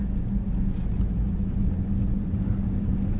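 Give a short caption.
Steady low hum of a car's engine and road noise heard inside the cabin while driving slowly.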